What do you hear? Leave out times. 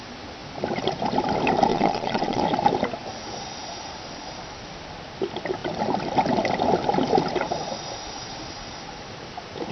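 Scuba diver breathing through a regulator, heard underwater.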